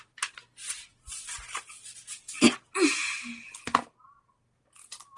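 Handling noise from a small box being moved about: a string of taps and clicks with a longer rustle about two and a half seconds in, and a brief voiced sound just before it.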